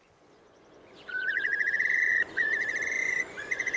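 Background ambience fading in from near silence, then loud trilling animal calls starting a little over a second in. The calls come as rapid pulsed trills on a nearly steady pitch, in several runs with short breaks.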